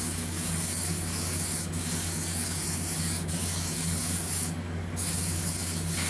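Airbrush fitted with a fan cap spraying paint in a steady hiss, broken off briefly about four and a half seconds in and stopping near the end.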